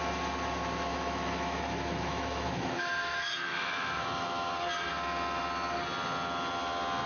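Tormach PCNC 1100 CNC mill's spindle running a half-inch carbide end mill, a steady whine of several tones. About two and a half seconds in, the sound changes to higher tones with a few light ticks as the cutter engages the 6061 aluminum for a light finishing skim cut around the part.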